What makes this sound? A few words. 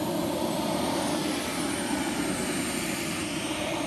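model jet turbine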